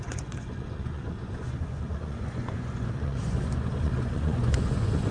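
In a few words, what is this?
boat engine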